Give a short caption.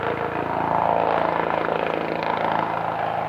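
Eurocopter EC135 police helicopter circling overhead: its twin-turbine engines and rotor run steadily.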